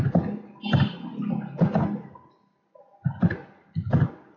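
Computer keyboard typing: separate dull, thumping keystrokes at an irregular pace, about a dozen of them, some in quick pairs.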